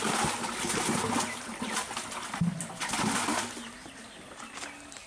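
A hooked fish splashing at the pond surface in two crackling bursts, the second starting about two and a half seconds in just after a sharp thump.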